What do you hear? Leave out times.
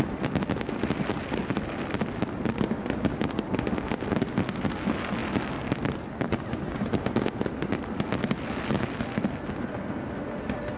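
Aerial firework shells bursting in a continuous barrage: a dense run of bangs and crackling, with several swells of crackle.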